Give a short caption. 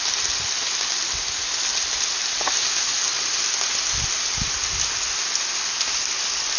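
Dry-aged T-bone steaks sizzling in perforated aluminium grill trays on a grill.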